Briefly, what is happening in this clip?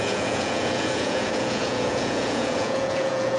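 Wood lathe running steadily with a constant hum, a hand chisel cutting into the spinning wooden spindle.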